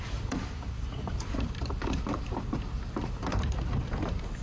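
Plastic wiper cowl panel of a Gen 3 Toyota Prius being worked loose and lifted out from under the windshield: a string of plastic clicks and knocks, the sharpest about half a second in and a quick cluster near the end.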